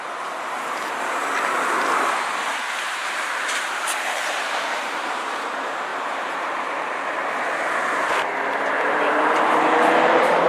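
Road traffic going by: a steady wash of tyre and engine noise that slowly grows louder, with a vehicle's engine note rising in pitch as it accelerates over the last few seconds.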